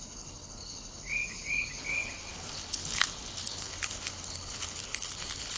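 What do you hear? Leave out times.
Steady high-pitched drone of insects in a meadow, with short chirps repeating in groups of three or four. Close handling noise over it.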